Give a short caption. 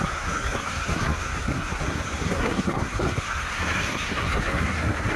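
Wind buffeting the microphone over the rush of water along the hull of a sailboat under way: a steady noisy rumble with irregular gusts.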